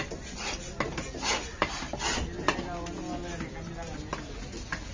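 Large fish-cutting knife slicing through fish flesh and striking a wooden log chopping block, giving a string of sharp knocks and scrapes that are most frequent in the first three seconds.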